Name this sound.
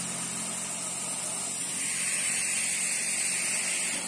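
steam locomotive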